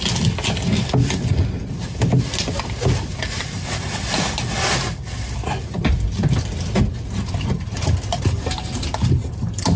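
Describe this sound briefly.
Snap-off utility knife scraping and cutting around a fitting on a sink deck, with irregular small clicks and taps of the blade and handled parts, and a few sharper clicks.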